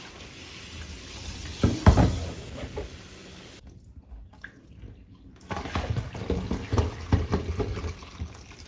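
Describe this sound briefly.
Tap water running into a stainless steel sink and splashing over cut potato and drumstick pieces being rinsed by hand in a plastic colander to wash off their starch.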